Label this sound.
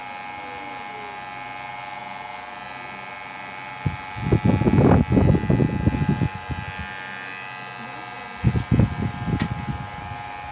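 hair clipper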